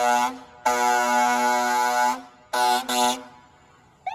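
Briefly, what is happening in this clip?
Fire engine responding on an emergency call.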